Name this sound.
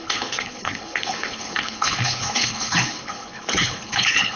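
cutlery on plate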